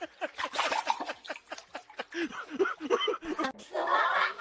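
Several people laughing in short choppy bursts, mixed with bits of voices, with a louder burst of laughter about four seconds in.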